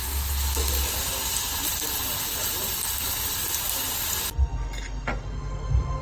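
A small dab of minced-meat filling sizzling in hot oil in a nonstick frying pan. The sizzle cuts off about four and a half seconds in, followed by a few light clinks of a fork and tongs against a plate.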